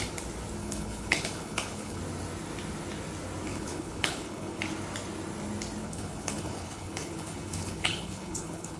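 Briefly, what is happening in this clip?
Fish frying in a pan of oil with a light sizzle, broken by scattered clinks and knocks of a utensil against the pan.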